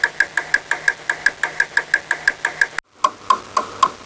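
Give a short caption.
A clock ticking.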